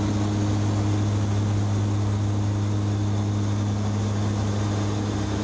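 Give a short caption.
Propeller airliner's engines running steadily in cruise flight, heard inside the cockpit: a constant low drone with a steady hum and overtones.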